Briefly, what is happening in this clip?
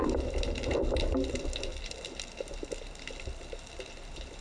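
Seawater sloshing and gurgling around a camera at the surface, in irregular bursts, with a few sharp knocks.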